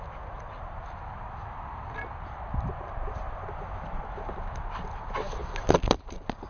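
Wind rumbling on the microphone, with several sharp knocks and thumps near the end, the loudest about five and a half seconds in.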